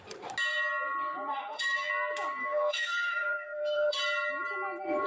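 Brass Hindu temple bell rung by hand: five strikes a little over a second apart, each one ringing on with clear steady tones until the next.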